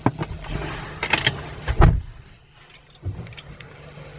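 Clicks and knocks as someone climbs into a car, with a loud heavy thump about two seconds in as the car door shuts, then a brief quiet.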